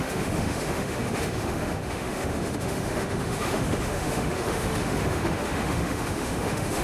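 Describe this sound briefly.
Steam locomotive 621 working hard up a steep grade, its exhaust a loud, continuous stack talk.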